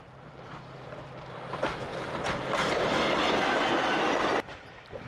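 MÁV Bzmot diesel railcar passing close by, its running noise and the clickety-clack of its wheels over the rail joints growing louder as it approaches. The sound cuts off suddenly just before the end.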